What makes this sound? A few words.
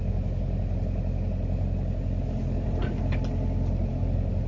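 excavator engine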